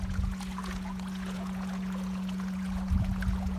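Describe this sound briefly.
Small waves lapping and splashing among granite boulders along a rocky shoreline, over a steady low hum.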